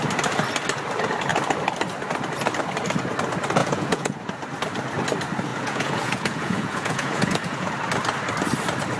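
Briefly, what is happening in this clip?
A miniature park train running along its track, heard from one of its passenger cars. There is a steady running rumble and rattle with many short, sharp clicks and knocks throughout.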